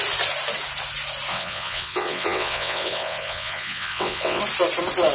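Slot cars racing around a four-lane track: a steady high hiss from their small electric motors, with indistinct talk now and then.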